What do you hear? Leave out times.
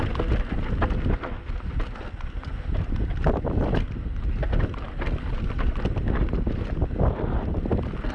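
Wind buffeting an action camera's microphone during a fast mountain-bike ride, with tyres rolling on the trail and repeated irregular knocks and rattles from the bike over bumps.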